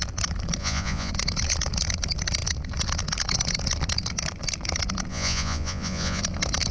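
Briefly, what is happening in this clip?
Wind buffeting the microphone of a camera riding on a moving mountain bike, over the rolling of knobby tyres on a gravelly dirt road: a steady low rumble with a hiss on top.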